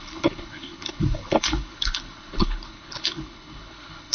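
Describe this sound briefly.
A person eating with their hands: scattered lip smacks and mouth clicks of chewing.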